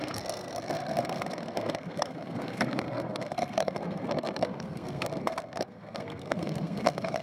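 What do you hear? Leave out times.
Bike rolling along a dirt trail, heard through a handlebar-mounted camera: steady noise of knobby tyres on dirt, with frequent small rattles and knocks from the bike and mount over bumps.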